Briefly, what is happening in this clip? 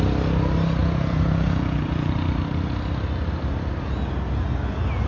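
Road traffic.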